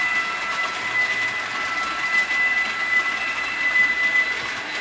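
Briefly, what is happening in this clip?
H0-scale model freight train rolling past on the layout's track: a continuous light rumble and clatter of wagon wheels over rails and joints, with a steady high whine throughout.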